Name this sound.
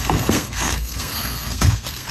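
cloth rubbing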